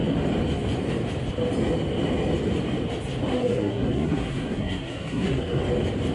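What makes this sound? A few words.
train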